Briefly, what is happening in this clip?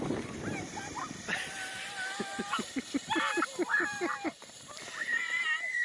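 Children's high-pitched voices shouting and squealing.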